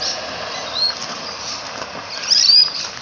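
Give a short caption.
Short high chirps and squeaks, many of them quick falling calls, scattered over a steady outdoor hiss as a mobility scooter drives over asphalt and gravel.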